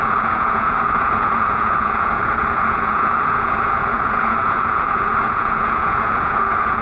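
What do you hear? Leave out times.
Steady road noise from a vehicle cruising along a highway: engine, tyres and wind rushing past a mounted camera, holding an even level throughout.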